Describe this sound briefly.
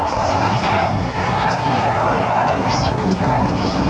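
Herd of African buffalo grunting and calling as it charges after lions, a dense unbroken din.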